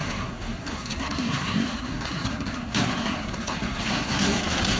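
Barbed wire roll on a pole giving a few sharp metallic clicks and rattles as the strand is drawn off it, the loudest about three seconds in, over a steady low hum.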